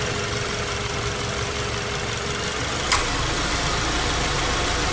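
Car engine idling with a steady hum. A single sharp click comes a little after three seconds in, and after it a low rumble grows slightly stronger.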